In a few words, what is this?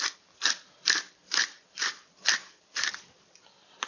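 pepper mill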